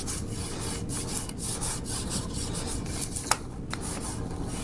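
A hand rubbing an adhesive build-surface sheet down onto a 3D printer's aluminium bed while the plastic backing liner is pulled away: repeated dry swishing strokes, with one sharp tick about three and a half seconds in.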